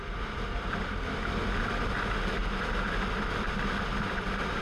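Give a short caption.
Sport motorcycle engine running while riding, with steady wind and road noise.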